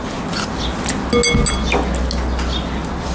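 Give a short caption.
Knife scoring raw chicken drumettes held over a glass bowl of milk: faint wet cutting and handling of the meat.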